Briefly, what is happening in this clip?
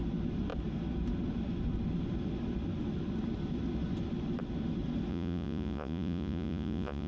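Cabin noise inside a Boeing 737-800 taxiing: the steady low rumble of its CFM56 jet engines and the airframe, with a few faint clicks.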